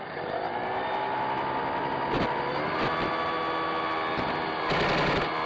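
RC model plane's motor and propeller running, its whine climbing in pitch about half a second in and then holding steady. A brief harsh burst of noise about five seconds in is the loudest moment.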